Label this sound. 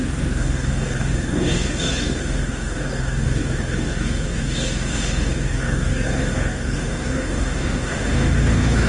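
vehicle engine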